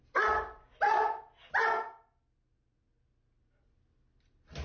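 A Doberman barking three times in quick succession, each bark short and loud. A brief noisy sound follows about four and a half seconds in.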